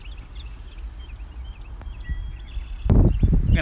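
Small birds chirping faintly in short, quick calls over a steady low outdoor rumble, with a light click about two seconds in.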